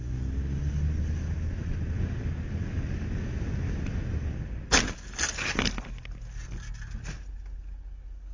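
Motorcycle engine running and revving, then a crash about four and a half seconds in: several loud impacts and clatter over a second or two, after which the engine sound goes on more quietly.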